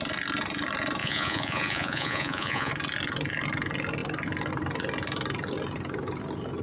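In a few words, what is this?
speedboat engine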